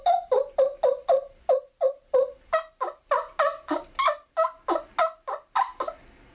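Wing bone turkey call, a yelper made from a turkey's wing bones, played by sucking air through it into cupped hands: a fast run of short turkey yelps, about three a second, each note breaking downward in pitch, with a short pause near the end.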